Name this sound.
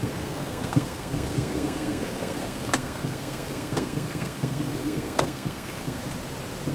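clicks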